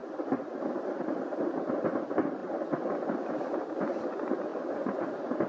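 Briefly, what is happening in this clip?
Fireworks display: aerial shells bursting in rapid succession.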